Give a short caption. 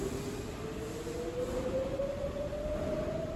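Chiba Urban Monorail suspended monorail train pulling away from the platform. Its drive gives one whine that rises steadily in pitch as it accelerates, over a steady low rumble.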